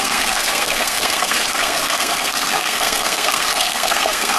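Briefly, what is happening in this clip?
Water trickling and running steadily, a constant hiss flecked with fine crackles.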